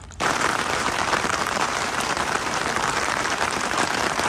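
Steady rain falling, a dense even noise that starts abruptly about half a second in.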